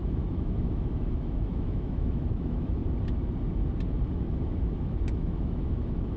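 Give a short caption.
Steady rushing noise inside a parked car's cabin, an idling engine with its ventilation fan blowing, with a few light clicks.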